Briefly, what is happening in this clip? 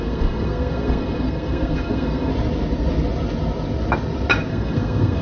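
Steady low room rumble with a few light clicks and knocks from a ceramic plate of hard taco shells being handled on a stone countertop.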